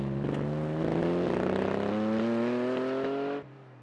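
Alfa Romeo Busso 3.2-litre V6 of a Lancia Stratos replica, fitted with individual throttle bodies, accelerating hard through a gear with a steadily rising engine note. The sound cuts off suddenly near the end.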